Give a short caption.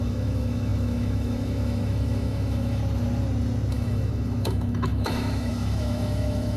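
2009 Dodge Grand Caravan driver's power seat motor running as its switch is held, a steady electric hum.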